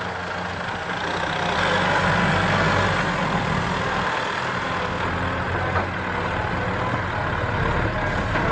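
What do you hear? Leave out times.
Kubota M6040SU tractor's four-cylinder diesel engine running steadily under load while pulling a disc plough through stubble.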